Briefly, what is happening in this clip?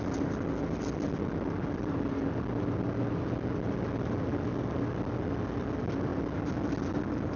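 Engine and road noise inside the cabin of a moving taxi: a steady rumble, with an engine hum that shifts in pitch now and then as the engine speed changes.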